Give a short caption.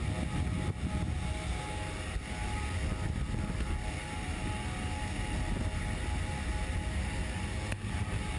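Loud steady rush of wind at the open jump door of a de Havilland Twin Otter in flight, with the drone of its turboprop engines and propellers carrying a few steady tones.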